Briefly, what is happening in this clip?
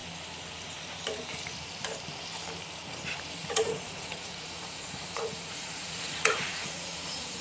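Flower pitha dough rosettes deep-frying in hot oil with a steady sizzle, while a metal spoon knocks against the pan a few times as oil is spooned over them.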